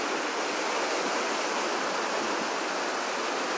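Ocean surf breaking and washing over shoreline rocks: a steady rush of white-water noise with no let-up.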